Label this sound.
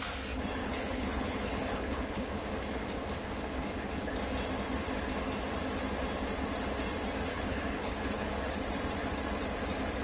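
diesel locomotive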